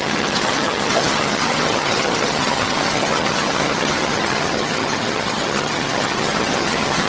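Mountain stream flowing over rocks: a steady rush of moving water.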